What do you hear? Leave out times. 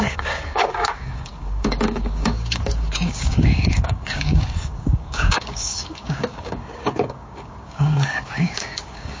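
Scattered metal clicks and clinks from a socket wrench and loose metal parts as a car's wiper motor and linkage are worked back into place by hand.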